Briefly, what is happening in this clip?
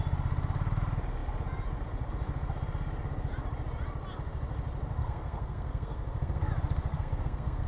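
Motorcycle engine running steadily at low speed as the bike rolls slowly along, its firing pulses giving an even low rumble.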